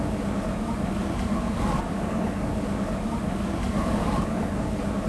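A steady, deep rumble that holds level throughout, with no distinct events.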